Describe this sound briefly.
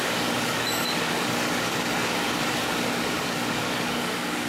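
A GE ADEL70LRL2 dehumidifier's squirrel-cage blower runs steadily with a low hum.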